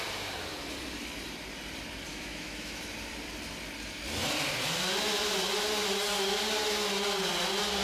Berlin Bürknerstr., backyard window - workers, chain saw
workers cutting branches from a tree
(Sony PCM D50)